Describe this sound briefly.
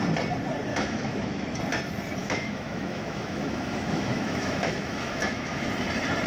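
Passenger coaches of a broad-gauge train rolling past at low speed.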